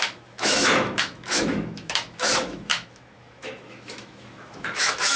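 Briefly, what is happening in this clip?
DeWalt cordless drill drilling into a steel stud and track.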